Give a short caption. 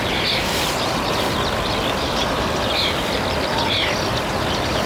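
Steady background noise with many short bird calls and chirps scattered throughout.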